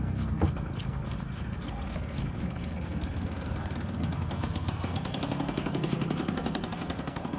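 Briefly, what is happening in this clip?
An engine running steadily with an even, rapid pulse.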